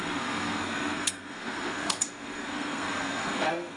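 A steady low mechanical hum runs throughout, with three light, sharp clicks of kitchen utensils, one about a second in and two close together about two seconds in.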